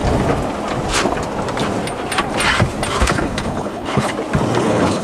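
Stern anchor line being hauled and adjusted at a sailboat's stern: scattered knocks and rattles of rope and fittings over a steady low rumble of wind on the microphone.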